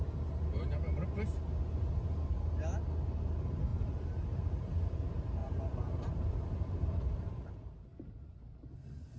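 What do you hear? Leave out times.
Inside a moving car on a highway: a steady low drone of engine and tyre noise fills the cabin.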